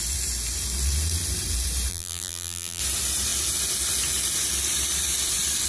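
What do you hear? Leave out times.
Steak pieces and asparagus sizzling steadily on a cast-iron griddle top over a dual-burner camp stove.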